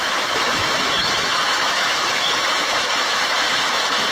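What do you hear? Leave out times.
A small river flows steadily over a shallow riffle with a constant rushing sound.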